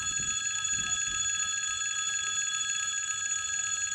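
Level-crossing warning bell ringing steadily and without pause. Under it, the low rumble of the train that has just passed fades out in the first second or so.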